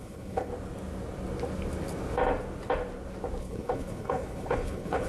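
Silicone spatula knocking and scraping against a ceramic baking dish while spreading a soft ricotta cheese layer: about eight light, irregular knocks over a steady low hum.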